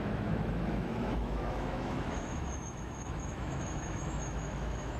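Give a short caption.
Road traffic noise: a steady rumble and wash of passing cars along the road.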